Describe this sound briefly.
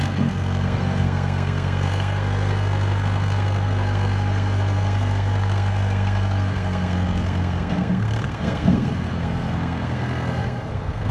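A 2007 Kubota M7040 tractor's four-cylinder Kubota diesel engine running as the tractor drives and works its front loader. The engine note shifts up and down in pitch several times.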